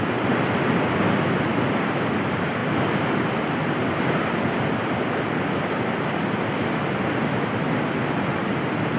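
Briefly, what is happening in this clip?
River water flowing, a steady, unbroken rush.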